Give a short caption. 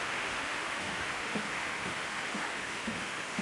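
Audience applauding steadily.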